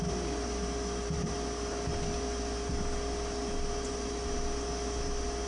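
Steady faint electrical hum made of a few fixed tones, with a few soft taps and handling knocks from work on the radio chassis.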